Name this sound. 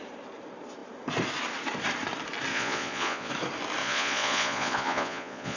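foam mannequin head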